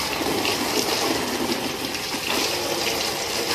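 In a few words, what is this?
water splashing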